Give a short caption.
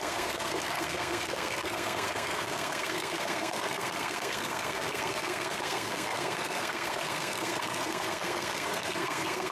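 Steady running water, an even rushing and trickling with no tune or beat and small irregular peaks in level.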